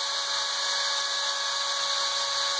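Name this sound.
CNC router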